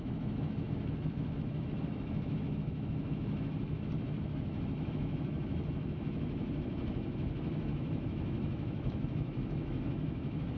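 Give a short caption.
Car engine and tyre noise heard from inside the cabin while driving: a steady low drone that holds even throughout.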